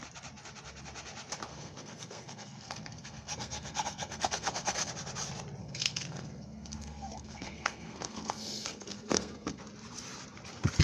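Plastic wrapping and a cardboard box being handled and torn open: a fast crackling and crinkling for the first half, then scattered rustles and scrapes, and a loud knock near the end.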